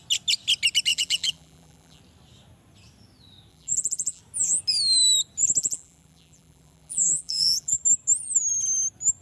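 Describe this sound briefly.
Orange-headed thrush singing: three long, fast trills of rapidly repeated high notes with short pauses between.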